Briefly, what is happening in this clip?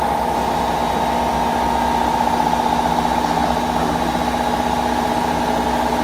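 Steady mechanical hum, unchanging throughout.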